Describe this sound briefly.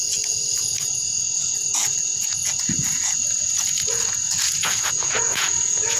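Crickets chirping steadily in a high pitch, with scattered faint clicks and taps.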